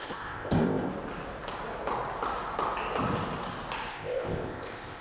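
Table tennis rally: the celluloid ball is struck back and forth by paddles and bounces on the table, giving a string of sharp clicks, the loudest about three quarters of a second in.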